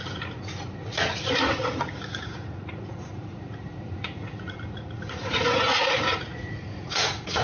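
A flexible plastic cake stencil being handled at the cake: two short rustling swishes and a few light clicks and taps, the loudest a sharp click about six and a half seconds in.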